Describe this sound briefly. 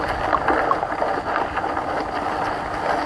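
Mountain bike riding along a dirt forest trail: a steady rush of tyre and trail noise, with scattered clicks and rattles from the bike over bumps.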